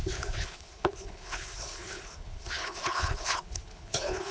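Wooden spatula scraping and stirring thin tomato barbecue sauce in a non-stick frying pan, in a run of irregular scraping strokes, with a sharp knock about a second in.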